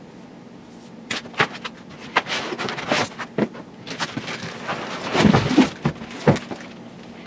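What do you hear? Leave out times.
Unpacking noises from a cardboard box and plastic wrapping as a heavy expansion battery is lifted out.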